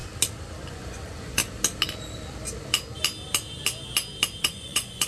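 Hand hammer striking a small iron piece on a stone anvil block: a few scattered blows, then quick light taps about five a second from just past halfway, with a metallic ring.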